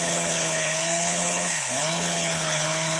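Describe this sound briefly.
Husqvarna 365 Special two-stroke chainsaw ripping lengthwise through a teak log at full throttle.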